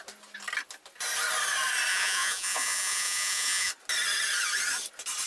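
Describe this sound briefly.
Cordless drill-driver running into wood, in three runs.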